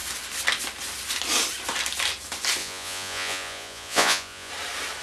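Rustling and crinkling of MRE packaging being handled and rummaged through, a run of short rustles with one louder rustle about four seconds in.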